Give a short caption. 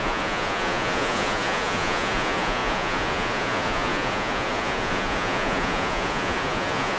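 Sea waves washing onto the shore: a steady surf wash.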